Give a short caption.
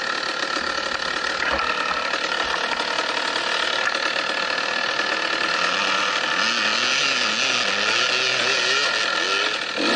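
Off-road dirt bike engine heard from on board while riding, revving up and down with the throttle, its pitch climbing and falling several times.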